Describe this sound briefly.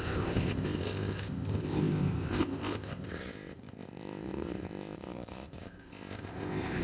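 Racing ATV (quad) engines revving up and down, their pitch rising and falling again and again as several quads run together.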